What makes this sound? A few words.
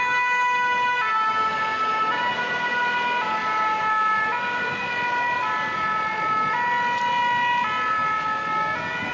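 siren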